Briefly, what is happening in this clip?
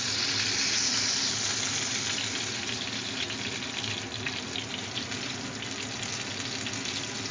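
Bombay duck (lote fish) chops frying in hot oil in a pan, a steady sizzling hiss that swells a few times.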